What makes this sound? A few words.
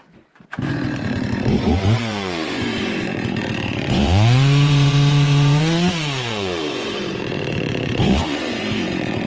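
chainsaw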